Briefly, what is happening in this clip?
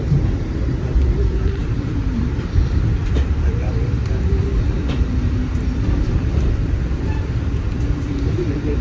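Steady low rumble of a moving passenger train, heard from inside the coach.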